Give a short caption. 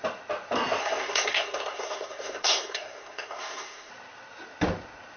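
Kitchen clatter: a string of separate knocks and clinks of dishes or containers being handled.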